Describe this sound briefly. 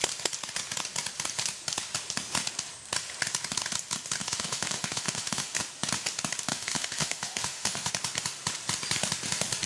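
Paintball markers firing in rapid, overlapping volleys.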